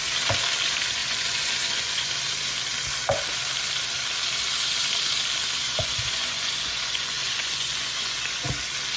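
Seasoned chicken drumsticks frying in hot grease in a 12-inch electric skillet: a steady sizzle, with four short knocks as more drumsticks are set into the pan, the loudest about three and a half seconds in.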